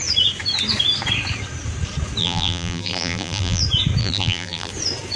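Small birds chirping, many short falling chirps several times a second, over a soft low rumble.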